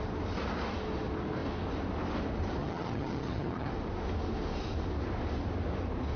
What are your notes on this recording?
recorded and created by Benjamin Vinck with a Tascam recorder